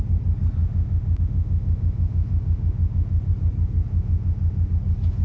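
Steady low throbbing hum of a ship's machinery, pulsing about eight times a second.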